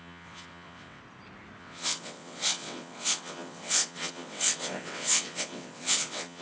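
Ratchet spanner clicking in short irregular bursts, several a second, while the solar panel mounting bolts are tightened on the caravan roof rail. The clicking starts about two seconds in.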